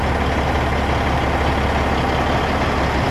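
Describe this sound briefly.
Diesel engine of a 2001 Peterbilt 378 dump truck (CAT C15) running steadily with a low drone while the dump box stands raised.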